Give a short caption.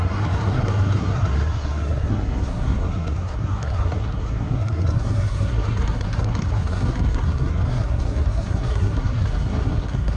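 Engine of a red off-road vehicle running steadily while it is driven, with a constant low rumble.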